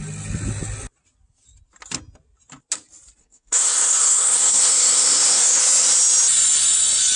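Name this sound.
circular saw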